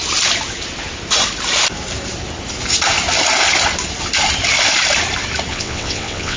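Bare feet wading through shallow muddy water, a series of splashes and sloshes with each step, the loudest a little past the middle.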